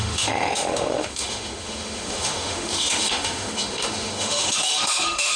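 A crow's beak clicking, scraping and rattling against a plastic clip and the wire bars of its cage, with scattered sharp clicks that grow busier in the second half. A short harsh rasp comes about half a second in.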